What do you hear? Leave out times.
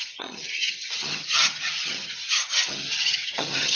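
Repeated irregular scraping strokes of a plastering tool working wet sand-and-cement plaster across a wall.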